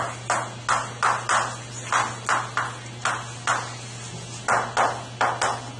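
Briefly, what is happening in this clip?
Chalk writing on a chalkboard.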